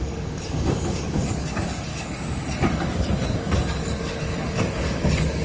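Big square baler working at close range while baling linseed straw: a steady mechanical rumble with irregular clattering.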